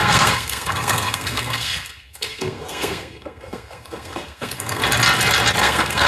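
Off-camera shuffling and rustling with a crackly, rattling texture, as a person walks off and fetches something. It comes in two stretches, with a near-quiet gap and a few clicks in the middle.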